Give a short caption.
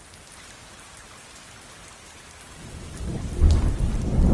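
Steady rain falling.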